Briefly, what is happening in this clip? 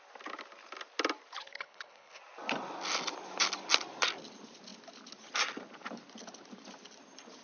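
Light, irregular clicks, taps and rustles of food being put together by hand: plates being handled, a plastic sauce bottle squeezed over bacon, and a knife working on a bread bun.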